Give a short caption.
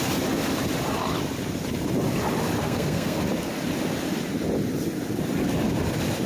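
Waves breaking and washing through foamy shallows, in loud rolling surges, with wind buffeting the microphone.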